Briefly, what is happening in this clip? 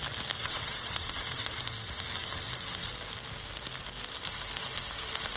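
Stick-welding arc from a 200 A Volt 2-in-1 inverter welder: a steady crackling sizzle as the coated electrode burns along the plate.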